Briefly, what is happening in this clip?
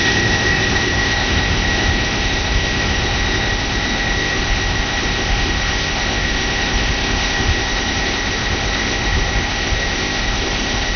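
Aircraft generator set running steadily, powering the wire harness under test: a loud, even roar with a steady high whine.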